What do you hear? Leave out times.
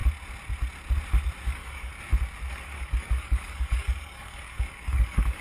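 Irregular low thumps of wind buffeting the helmet-mounted camera's microphone, over a steady hiss of a snowboard sliding on snow while being towed.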